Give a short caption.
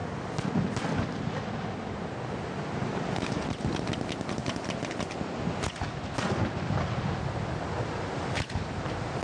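Fireworks display: many sharp bangs of bursting aerial shells over a steady rushing noise.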